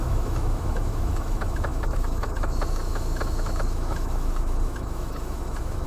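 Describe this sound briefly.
Sound inside a stationary car.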